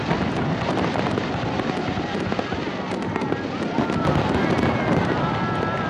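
Aerial firework shells bursting in quick succession, a dense mix of bangs and crackle. In the second half a few long high tones sound over it.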